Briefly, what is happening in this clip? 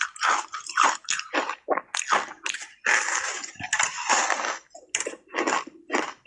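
Ice coated in matcha powder being bitten and chewed close to a clip-on microphone.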